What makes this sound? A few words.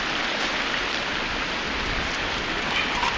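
creek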